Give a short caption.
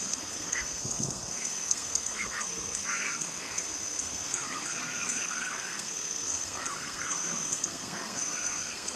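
Open-country ambience: a steady, high-pitched insect chorus pulsing regularly.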